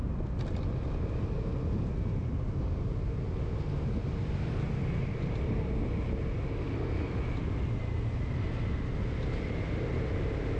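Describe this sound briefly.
Motorcycle engine running while riding, its pitch drifting gently up and down with the throttle, over a constant heavy low rumble.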